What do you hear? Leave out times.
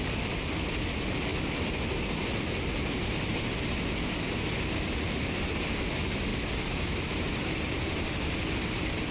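Steady rush of water pouring through a dam's radial gate, an even, unbroken noise.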